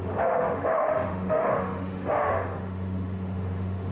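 A dog barking four times in quick succession, over a steady low hum.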